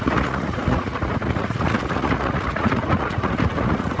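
Wind buffeting the microphone through an open window, over the road and engine noise of a moving vehicle: a loud, steady rushing rumble with irregular flutter.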